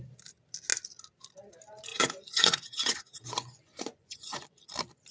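Freezer frost crunching in a quick run of sharp, crisp crunches, about two to three a second.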